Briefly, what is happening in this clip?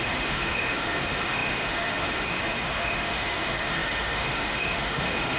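Steady drone and high whine of packing machinery running.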